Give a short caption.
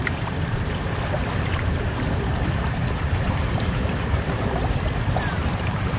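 Steady rush of river current flowing over a shallow rocky stretch, with a low rumble underneath.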